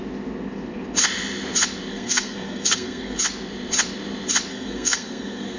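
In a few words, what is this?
cold welder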